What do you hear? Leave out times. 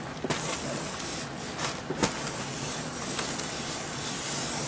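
Hot hobby sealing iron rubbing in irregular strokes over plastic laminating film on a foam airplane wing, the film crinkling as it is heat-sealed down onto the foam.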